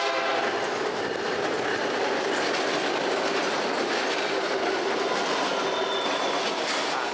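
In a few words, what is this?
train horn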